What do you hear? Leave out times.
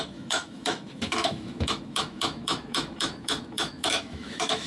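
Hand hammer striking a red-hot steel bar clamped in a bench vise, bending it into a trace hook.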